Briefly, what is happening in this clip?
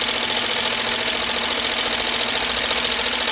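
Multi-needle embroidery machine stitching at a fast steady rhythm, sewing down the edge of a twill applique.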